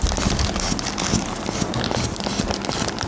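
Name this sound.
plastic handling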